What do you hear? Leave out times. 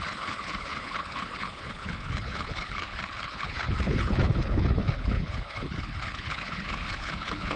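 Lego 7939 cargo train's Power Functions electric train motor whining steadily as it runs, with the wheels rattling over plastic Lego track.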